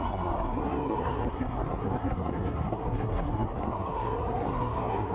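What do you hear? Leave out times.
Freebord wheels rolling fast over rough asphalt during a downhill run, a steady loud rolling rumble with wind on the microphone.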